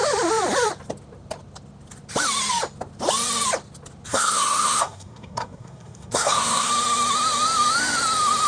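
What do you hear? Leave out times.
Right-angle pneumatic die grinder with a small abrasive disc polishing a TIG weld on a stainless steel pump plate: a high whine with air hiss.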